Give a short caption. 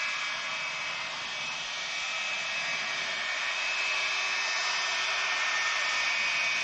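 Boeing 707's four Pratt & Whitney JT3D turbofans running at low taxi power: a steady high-pitched whine over a rushing noise.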